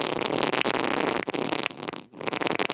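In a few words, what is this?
mouth noise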